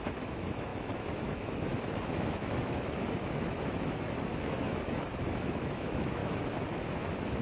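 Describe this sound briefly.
Steady rushing wind noise buffeting the microphone of a camera moving along a road, with no engine tone audible.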